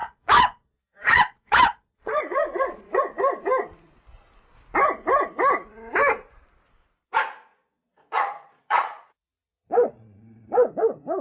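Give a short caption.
Angry dog barking over and over.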